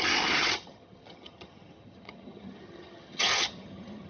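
Cordless impact wrench hammering a wheel's lug nuts tight: a half-second burst near the start and a shorter one about three and a half seconds in.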